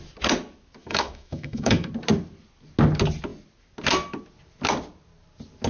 FX SaSc Door 19 Lock Berlin Flat Apartment Bathroom Opem Close 2 Versions
Door 19 Lock Berlin Flat Apartment Bathroom Opem Close 2 Versions